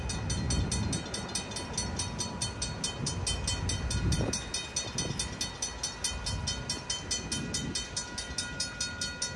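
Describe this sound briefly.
Mechanical railroad crossing bell ringing with fast, even strikes of its hammer on the gong, a ringing tone held between strikes. Low rumbles come and go underneath as a train clears the crossing and road vehicles drive over the rails.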